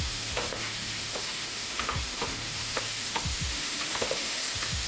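Spatula stirring pieces of taro root as they fry in oil in a pan with no water, a steady sizzle under scattered scrapes and taps of the spatula against the pan.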